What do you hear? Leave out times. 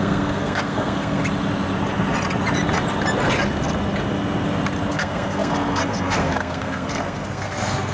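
Sany SR150C crawler-mounted rotary drilling rig travelling on its steel tracks: diesel engine running steadily with its pitch shifting, and frequent clanks and knocks from the track links.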